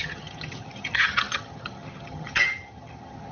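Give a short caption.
Eggs knocked against a mixing bowl and a metal fork clinking on it: a series of sharp taps and clinks, a few ringing briefly, over a faint steady hum.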